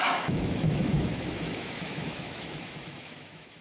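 A thunderclap: a sharp crack, then a low rumble that slowly fades out over about three seconds.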